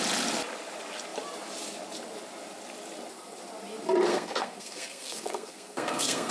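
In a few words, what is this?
frying oil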